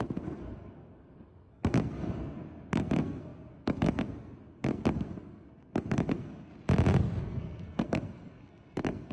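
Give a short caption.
Aerial firework shells bursting overhead.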